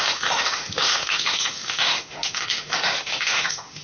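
Foil wrapper crinkling and rustling in irregular crackles as fingers work at a small foil packet that is hard to tear open.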